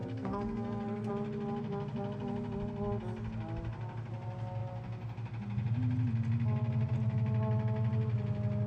Friedrichshain, Berlin, Germany - unknown artist with trumpet drone by the Berlin Wall & jackhammer in a distance
recording of an unknown artist playing trumpet with effects by the Berlin Wall, also sound of the jackhammer in a distant construction side, to me perfect soundtrack of a Berlin now
14 July 2014